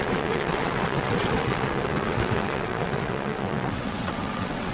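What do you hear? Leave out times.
Long Island Rail Road commuter train rolling past on the tracks, its sound slowly fading as it draws away.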